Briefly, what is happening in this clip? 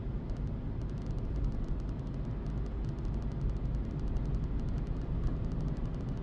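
Steady road noise and low engine hum of a car driving at an even speed, heard from inside the cabin.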